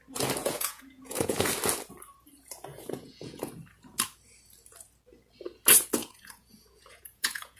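A person eating a chicken gyro and fries close to the microphone: chewing and crunching with crinkling, rustling noises. The noise is loudest in the first two seconds and is followed by a few sharp clicks.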